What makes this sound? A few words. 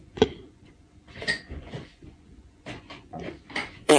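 fart noise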